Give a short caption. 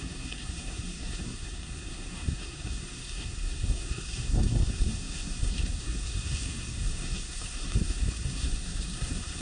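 Wind buffeting the microphone.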